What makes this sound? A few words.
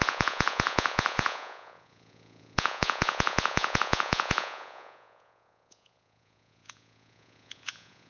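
pistol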